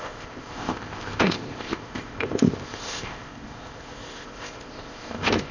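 A man clambering across a car's front seats and over the centre console: rustling clothes and seat fabric, with a few short knocks and bumps, the sharpest about a second in and just before the end.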